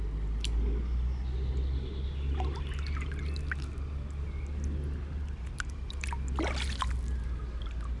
Mariborski otok, river Drava, tiny sand bay under old trees - rounded brown clouds over the footprints in the sand